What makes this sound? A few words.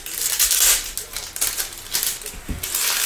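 card pack wrapper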